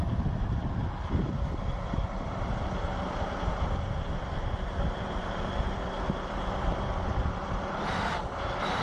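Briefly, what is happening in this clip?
Diesel engine of a large wheel loader running under load as it climbs a ramp onto a low-bed trailer.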